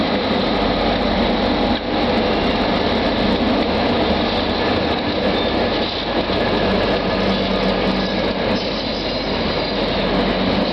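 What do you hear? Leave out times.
Two DC-class diesel-electric locomotives hauling a coal train as it approaches.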